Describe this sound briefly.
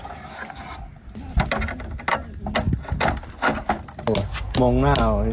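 Scattered sharp knocks and clicks of camp set-up work.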